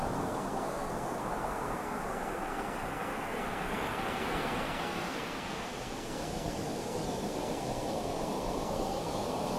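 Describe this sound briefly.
Ocean surf breaking and washing up a sand beach.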